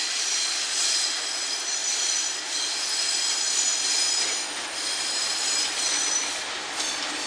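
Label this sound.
freight train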